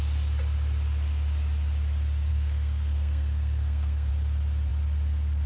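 Steady low machine hum with a faint hiss over it, unchanging throughout, with a couple of faint ticks.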